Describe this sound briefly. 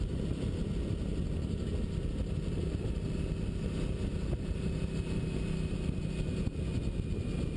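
Honda SP1 (RC51) 1000 cc V-twin engine running under way at fairly steady revs.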